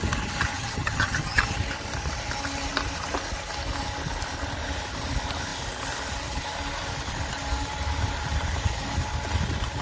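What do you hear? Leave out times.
Small 6–12 V DC motors whirring as a model bucket wheel excavator's wheel scrapes into sand.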